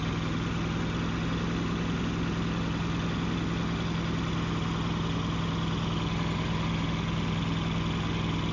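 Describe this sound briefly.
Yamaha EF4500iSE inverter generator's engine running steadily.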